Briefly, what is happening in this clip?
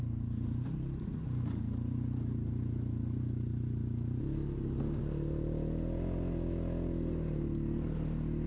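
Polaris Sportsman 570 ATV's single-cylinder engine running while riding, its pitch rising and falling a couple of times as the throttle is opened and eased off.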